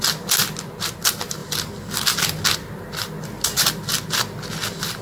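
YJ Yufu V2 M 7x7 magnetic puzzle cube being turned by hand: its plastic layers make an irregular run of sharp clicks, a few each second.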